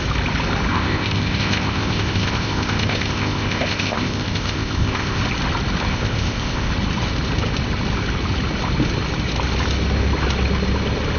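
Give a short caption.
Low wind rumble.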